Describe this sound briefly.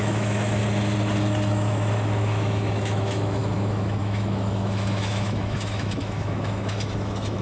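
X 2800-series diesel railcar X 2830 approaching and passing.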